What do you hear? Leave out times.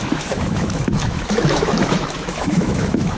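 Kayak paddle strokes splashing and dripping, with water sloshing against the plastic hull in an uneven rhythm.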